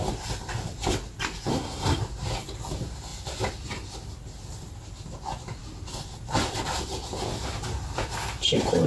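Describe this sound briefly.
Laundry being handled and loaded into a front-loading washing machine: fabric rustling with scattered knocks and clinks.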